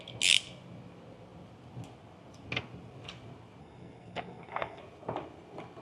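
Snap-off utility knife blade trimming window tint film against a glass board: one short, louder scrape about half a second in, then a scattering of faint light clicks and scratches as the blade tip moves along the film's edge.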